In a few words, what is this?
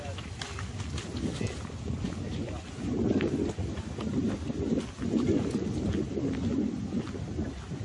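people talking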